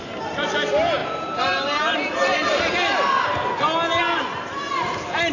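Several people shouting and calling out in a large hall, voices overlapping, with a few faint thuds.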